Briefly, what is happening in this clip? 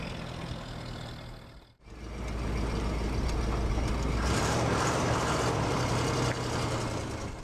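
1956 Buick Special's 322 cubic-inch Nailhead V8 running, heard in several separately cut shots.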